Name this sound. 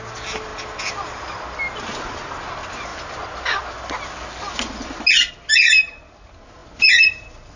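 parakeet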